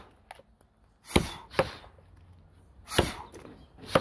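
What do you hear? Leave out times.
Axe blows biting into a log in a standing underhand chop.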